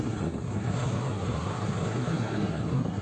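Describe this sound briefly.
Motorcycle engine running steadily while being ridden, mixed with a steady rushing road and wind noise.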